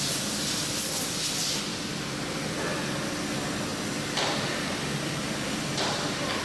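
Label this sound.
CNC router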